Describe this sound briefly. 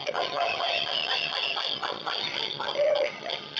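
Battery-powered laughing plush monkey toy laughing, a long unbroken run of rapid, evenly repeated laugh pulses.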